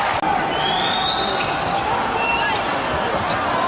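Basketball arena crowd noise with sneakers squeaking on the hardwood court several times and a ball bouncing during play. There is a brief break in the sound about half a second in.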